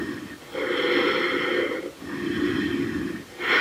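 A woman's faint, steady breathing, about four soft breaths of a second or so each, in and out, as she holds a core-strengthening seated balance pose.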